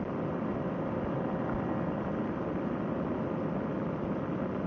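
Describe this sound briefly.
Paramotor trike's Fresh Breeze Monster two-stroke engine and propeller running at a steady cruising throttle in flight, giving a constant noisy drone with one held tone.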